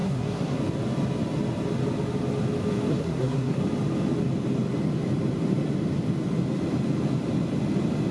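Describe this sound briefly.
Steady cabin roar inside a Boeing 757-200 in flight: its Rolls-Royce RB211 engines and the rush of air, heard from a window seat.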